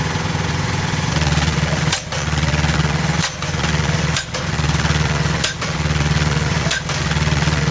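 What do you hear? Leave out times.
Dando Terrier drilling rig's engine running steadily.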